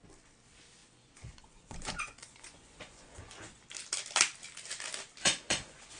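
Trading-card packaging being handled: plastic and cardboard crinkling and rustling, with a louder rustle about two seconds in and several sharp clicks in the second half.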